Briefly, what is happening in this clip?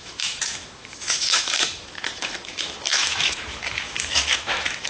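Food preparation sounds.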